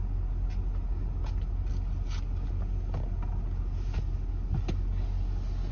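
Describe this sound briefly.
Audi Cabriolet engine idling, heard from inside the cabin as a steady low rumble.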